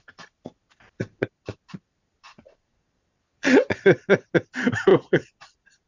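A man laughing in quick rhythmic bursts, faint at first, then louder after a short pause.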